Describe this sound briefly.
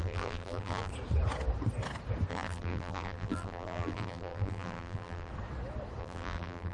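Horse cantering on grass.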